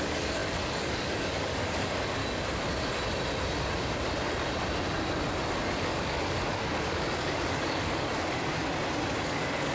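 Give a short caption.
Norfolk Southern freight train's cars rolling past at speed: a steady, unbroken rumble of steel wheels on the rails.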